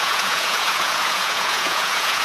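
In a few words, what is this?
stream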